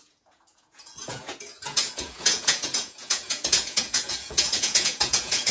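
Wire balloon whisk beating cream into a sauce in a stainless steel saucepan: a quick, steady run of clicks and scrapes of the wires against the pot, starting about a second in.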